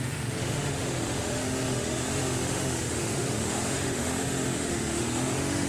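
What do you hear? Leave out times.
ATV engine running and revving as it churns through a muddy, water-filled trail, its pitch rising and falling.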